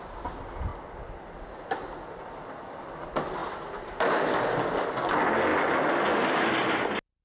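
Skateboard on concrete: wheels rolling with two sharp board clacks, then a loud, rough scrape of about three seconds as the trucks grind along a concrete ledge, cut off abruptly.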